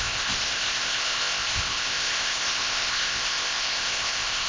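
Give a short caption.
Beef and onions sizzling as they brown in a stainless steel pan, a steady hiss over a low hum.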